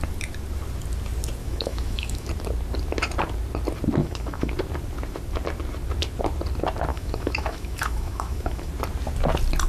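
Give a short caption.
Close-miked eating of ice cream and an ice cream macaron: bites, crunches and chewing with many small wet mouth clicks.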